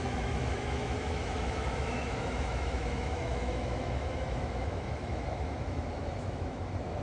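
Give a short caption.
SRT Red Line electric commuter train pulling away: a steady rail rumble under a whine from its traction motors that rises in pitch as it picks up speed.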